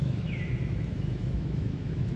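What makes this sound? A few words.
outdoor ambience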